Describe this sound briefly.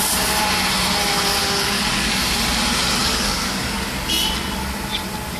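Hiss and static from a homemade transistor superheterodyne AM receiver with no station coming through, with faint drifting whistle tones over a low rumble.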